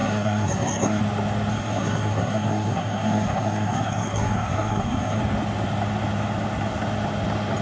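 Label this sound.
bulldozer engine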